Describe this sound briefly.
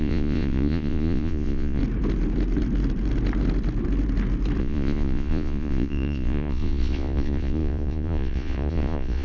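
Heavy wind rumble buffeting the microphone of a mountain bike in motion, with the clicks and knocks of the bike rattling over rough trail.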